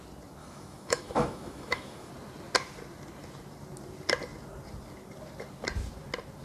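Wooden rolling pin rolling dough on a granite countertop, giving about seven sharp, irregularly spaced clicks and knocks as the pin meets the stone.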